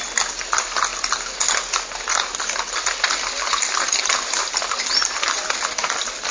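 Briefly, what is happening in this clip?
Many horses walking on a stone-paved street, their hooves making a dense, irregular clip-clop of overlapping hoofbeats.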